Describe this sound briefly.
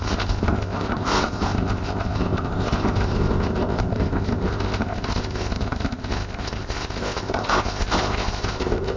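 Steady rush of wind over the microphone and rolling noise from a moving ride, with a few short sharp clicks.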